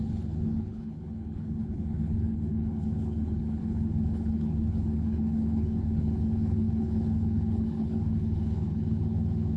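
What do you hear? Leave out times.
Motorboat engine running steadily at a low, even speed.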